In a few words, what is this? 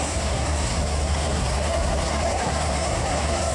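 traffic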